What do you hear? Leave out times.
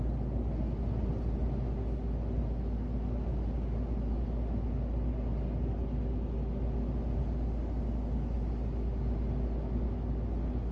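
Lorry's engine and tyre noise heard inside the cab while cruising on a motorway: a loud, steady low rumble with an even hum over it.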